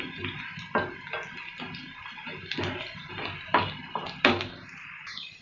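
Chopped onions and green chillies sizzling in oil in a nonstick frying pan, with a wooden spatula scraping and knocking against the pan at irregular intervals as they are stirred.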